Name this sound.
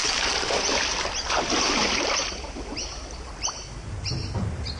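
splashing water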